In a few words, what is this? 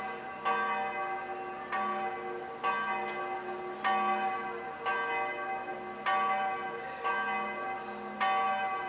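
church bell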